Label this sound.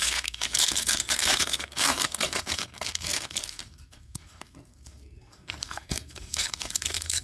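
foil wrapper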